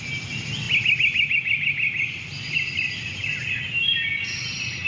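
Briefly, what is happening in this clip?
Songbirds chirping and trilling together.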